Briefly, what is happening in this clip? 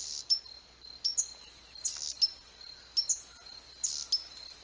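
Hummingbird calling.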